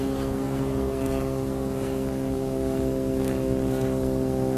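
A steady low hum with several evenly spaced overtones, unchanging in pitch and level, with a few faint soft ticks.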